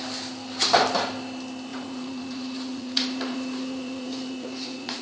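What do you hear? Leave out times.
A steady low hum in a small tiled bathroom, broken by a few short knocks and clicks.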